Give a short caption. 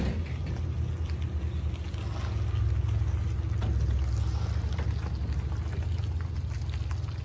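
Nissan Frontier pickup driving past while towing a small camper trailer.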